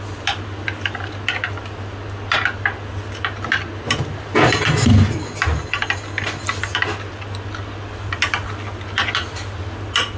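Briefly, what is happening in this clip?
Steel spoon clinking and tapping irregularly against a small white bowl while stirring milk powder and custard powder into cold milk to a lump-free paste.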